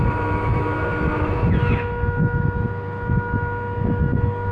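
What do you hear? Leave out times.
95-degree electric rotating retract on a P-40 RC model's main gear running.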